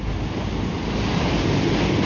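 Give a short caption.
A sea wave breaking on a rocky shore and washing back over the stones.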